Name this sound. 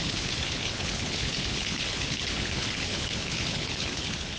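fire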